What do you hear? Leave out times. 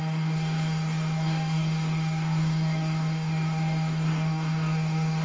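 Small desktop CNC milling machine running, its DC spindle motor giving a steady hum with a thin whine of higher tones above it that does not change in pitch.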